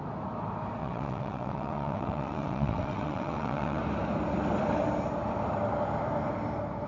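PKP class ED72 electric multiple unit approaching: steady running noise from its motors and wheels on the rails with a faint steady whine, growing louder to a peak about four and a half to five and a half seconds in.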